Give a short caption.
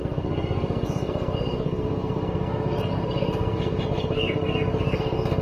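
An engine running steadily, with a fast, even throb.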